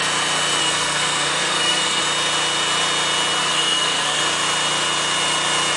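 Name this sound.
hydraulic pump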